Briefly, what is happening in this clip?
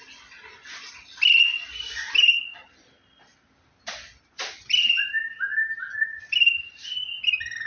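Domestic canary calling.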